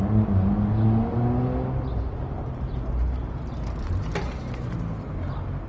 Berlin: Vermessungspunkt Friedelstraße / Maybachufer - Klangvermessung Kreuzkölln ::: 26.05.2011 ::: 19:03
Berlin, Germany, 26 May 2011